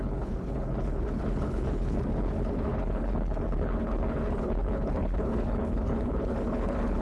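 Falcon 9 rocket's first stage, its nine Merlin engines firing during ascent: a steady, loud, deep rumble. The first-stage burn is running normally.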